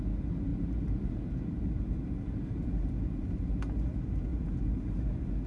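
Steady low cabin rumble of a Boeing 737-800 in flight: the CFM56-7B engines and the airflow over the fuselage, heard from a window seat over the wing during the descent. A single small click sounds about three and a half seconds in.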